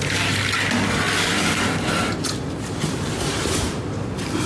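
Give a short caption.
Rustling and scattered light knocks of packing being handled in a cardboard shipping box.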